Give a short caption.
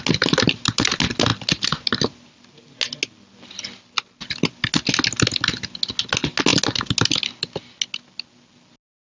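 Rapid keyboard typing.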